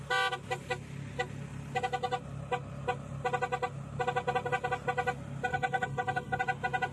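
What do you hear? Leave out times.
Rice combine harvester running with a steady low engine hum, under fast, stuttering runs of short beeps, all at one unchanging pitch.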